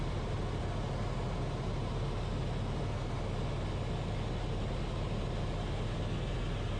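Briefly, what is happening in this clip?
Tour helicopter running steadily, heard from inside the cabin: a constant low drone of rotor and engine that holds the same level throughout.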